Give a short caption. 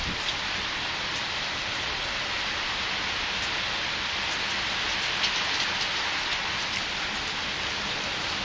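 Heavy rain falling in a steady hiss.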